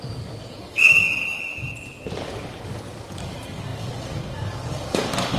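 A referee's whistle blown once, a steady shrill tone lasting just under a second, about half a second in. Around it come the dull thumps of the cycle ball and bike wheels knocking on the wooden hall floor.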